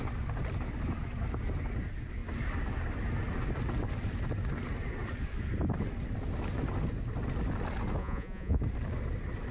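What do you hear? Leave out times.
Mountain bike descending a rough dirt-and-rock trail: wind buffets the camera microphone in a steady rush, with frequent knocks and rattles from the bike over the bumps.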